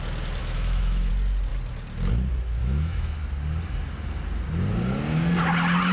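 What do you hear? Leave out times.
Rear-wheel-drive Ford Sierra 2.0 DOHC four-cylinder drifting on damp asphalt.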